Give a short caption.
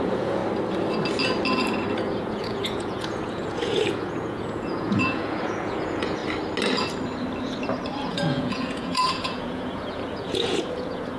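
Scattered clinks and knocks of cutlery against dishes.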